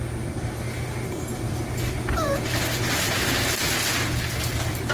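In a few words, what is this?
puppy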